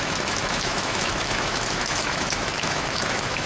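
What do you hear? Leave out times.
Steady rain falling, an even hiss of rainfall with scattered sharper drop ticks.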